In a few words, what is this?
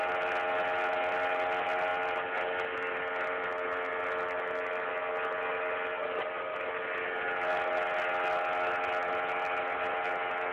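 boat motor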